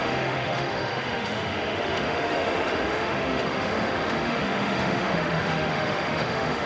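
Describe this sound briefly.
Motorcycle riding in city traffic: the bike's engine and wind rush on the camera microphone, mixed with the traffic noise of a large bus running close ahead.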